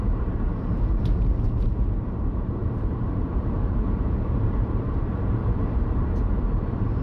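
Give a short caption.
Steady road and engine noise of a car driving at around 50 mph, heard inside the cabin.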